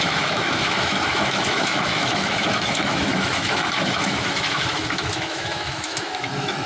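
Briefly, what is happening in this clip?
Kobelco hydraulic excavator running while sand and gravel pour from its bucket onto a steel grid screen and into a dump truck bed, a rushing, rattling spill over the steady engine.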